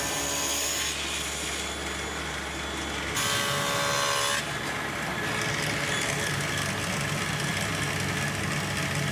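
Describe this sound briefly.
Table saw running, its blade cutting a walnut board several times as the crosscut sled is pushed through, the cutting noise rising over the steady motor hum with each pass.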